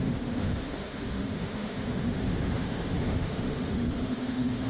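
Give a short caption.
Hurricane downpour: heavy rain pouring steadily with wind, a continuous hiss over a deep, uneven rumble that swells and eases in gusts, heard from a car.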